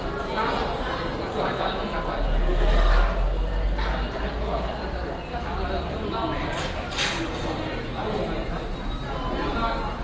Walking at the station, Walk towards the station exit, Footsteps, The train leaves the station
Dajia District, Taichung City, Taiwan, 19 January 2017, 10:47